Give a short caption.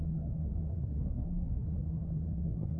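A steady, loud low engine drone with one constant hum pitch and a rumble beneath it.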